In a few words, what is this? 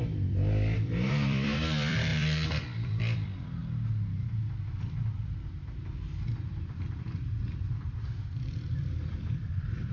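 dirt bike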